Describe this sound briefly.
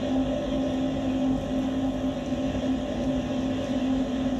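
A faint, steady hum with one constant low tone and a fainter higher tone above it, over a light hiss. It does not change.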